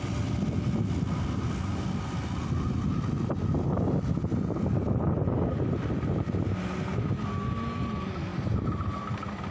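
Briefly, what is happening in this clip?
Heavy diesel earthmoving machine trimming coal in a ship's hold, its engine running hard under load with surges in revs.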